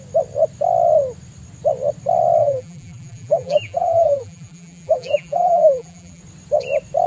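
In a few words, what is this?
dove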